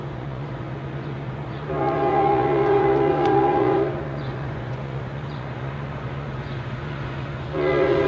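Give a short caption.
CSX freight train approaching, led by a GE ES40DC diesel-electric locomotive.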